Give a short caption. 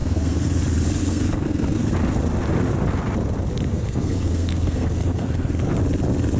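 Kawasaki KLE500 parallel-twin engine running under load on a ridden dual-sport motorcycle.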